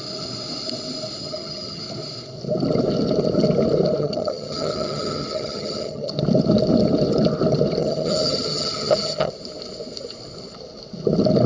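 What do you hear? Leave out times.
Scuba diver breathing through a regulator underwater: a short hissing inhale.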